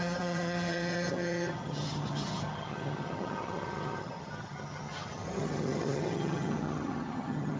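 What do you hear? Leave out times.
Big-rig air horns blasting as semi trucks drive past, with the diesel engines running between blasts. Five loud chord blasts come in quick succession.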